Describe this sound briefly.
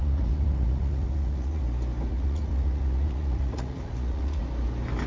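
Cab noise of a tractor-trailer under way at road speed: a steady low engine drone and road rumble, with a few light clicks and rattles.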